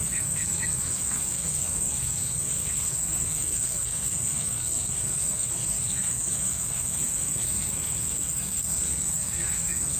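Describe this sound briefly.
Insects trilling continuously at one high pitch, with a few short chirps now and then over a steady low background rumble.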